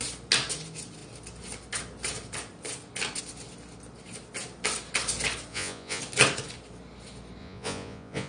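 A tarot card deck being shuffled by hand: a quick, irregular run of crisp card clicks and slaps that thins out about seven seconds in.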